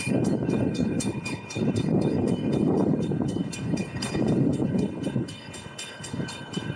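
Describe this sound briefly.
Railroad crossing bell ringing with rapid, even strikes as the crossing signals activate and the gate arms come down, over gusting wind on the microphone.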